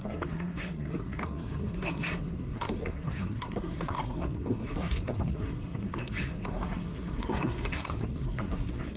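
Bass boat sitting on open water: a steady low hum with irregular small clicks and slaps throughout, and a little wind on the microphone.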